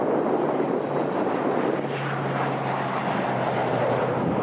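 Dornier 228 twin-turboprop at takeoff power, rolling down the runway and lifting off: a steady loud rush of engine and propeller noise with a low steady hum through the middle, and some wind buffeting on the microphone.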